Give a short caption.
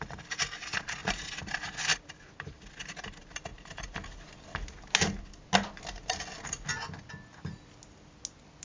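Hand disassembly of a small-engine recoil starter: clicks and knocks of metal and plastic parts being handled, side cutters working on the starter rope, and scraping and rubbing as the plastic rope pulley is worked out of its housing.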